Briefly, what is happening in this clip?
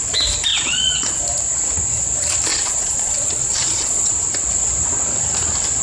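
Coconut palm leaf strips crackling and rustling in short crisp clicks as they are worked through the weave of a basket by hand.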